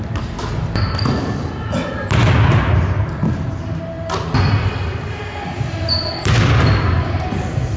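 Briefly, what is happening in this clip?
A basketball hitting hard surfaces in a large, echoing gym.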